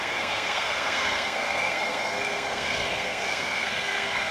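IAE V2500 turbofan engines of a British Airways Airbus A320-232 running steadily at low thrust as the jet rolls along the runway, a steady high whine over a rushing hiss.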